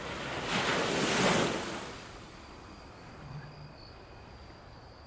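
A gust of wind swells over about a second and dies away, leaving a faint steady outdoor background with a thin high steady tone.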